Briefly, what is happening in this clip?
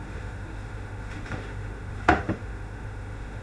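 Scattered sharp clicks and knocks of plastic parts of a car's climate control unit being handled and pried apart, coming in a few clusters over a steady low hum.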